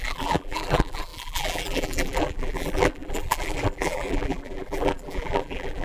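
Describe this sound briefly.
Close-miked chewing and crunching of frozen shaved ice, a dense run of crackling crunches as the ice breaks between the teeth, with a metal spoon scraping the frozen block.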